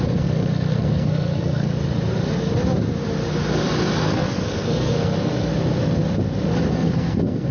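Motorcycle engine running at a steady pace while riding, under a steady rush of road noise.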